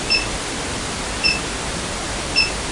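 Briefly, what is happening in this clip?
Android car stereo head unit for the Audi A4 giving five short touch-confirmation beeps, one for each tap on its touchscreen, unevenly spaced over a faint steady hiss.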